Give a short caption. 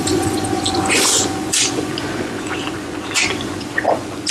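Close-miked chewing of chicken biryani eaten by hand: wet mouth clicks and smacks at irregular intervals.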